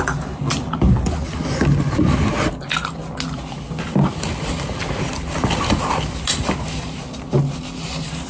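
Close-up eating sounds: biting and chewing, with about half a dozen sharp clicks and scrapes of metal spoons digging into a tub of hard frozen mango graham dessert.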